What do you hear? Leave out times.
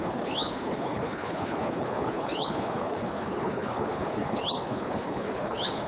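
Bird calls.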